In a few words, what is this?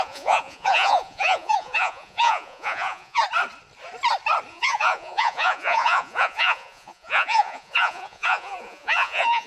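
dog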